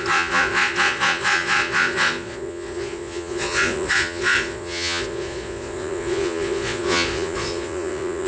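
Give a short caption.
Hand tool striking hollow clay bricks during bricklaying.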